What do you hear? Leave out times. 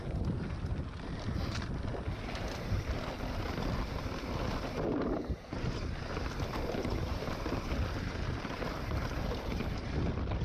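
Wind buffeting the microphone of a handlebar-mounted action camera on a mountain bike descending a dirt singletrack at speed, with the tyres rumbling over the trail and frequent knocks as the bike hits bumps.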